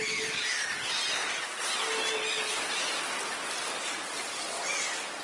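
Gulls calling: several short cries over a steady background noise.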